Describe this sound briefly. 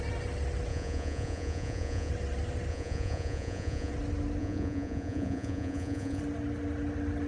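Diesel railcar engine running steadily, a low rumble with a steady hum.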